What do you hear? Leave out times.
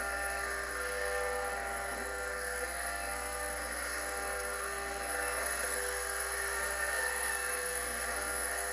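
Seagate ST-412 10 MB MFM hard drive spinning on its own, a steady motor whine made of many unchanging tones. It doesn't sound super healthy: the owner puts the noise down to the spindle bearings rather than the heads scraping the platters.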